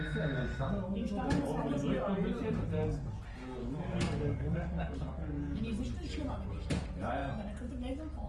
berlin, gropiusstadt, wildmeisterdamm - ideal pavillion
pub ambience early afternoon